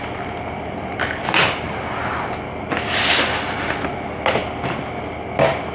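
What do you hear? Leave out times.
Paperboard box and plastic packaging being handled by hand: irregular light taps, clicks and small crinkles, some in quick clusters.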